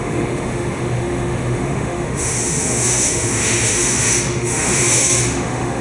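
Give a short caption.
Steady hum of powered machinery with a low drone.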